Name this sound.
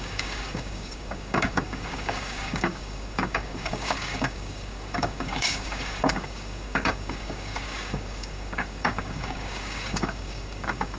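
valvetrain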